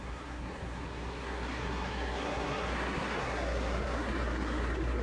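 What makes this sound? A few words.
vehicle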